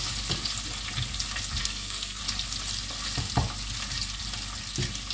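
Boiled potato cubes sizzling as they fry in hot oil in a metal pan, stirred with a wooden spatula that knocks and scrapes against the pan now and then, most sharply right at the start.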